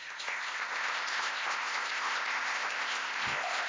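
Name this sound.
applause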